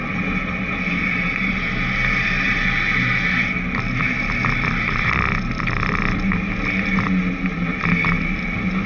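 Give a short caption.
A vehicle carrying the camera running along a street: steady engine and road rumble with wind noise.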